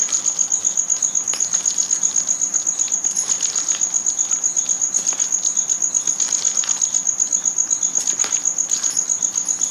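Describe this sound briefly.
A cricket chirping in a fast, even, high-pitched pulse that goes on without a break. Under it are faint soft squelches of pakora batter being mixed by hand in a plastic bowl.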